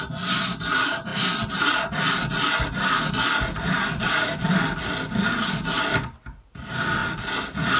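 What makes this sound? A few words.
sharpening stone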